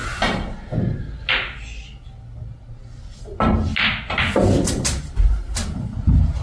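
Snooker cue striking the cue ball with a sharp click about three and a half seconds in. A second click follows as the cue ball hits a red, then further knocks and dull thuds as the red is potted and the balls settle.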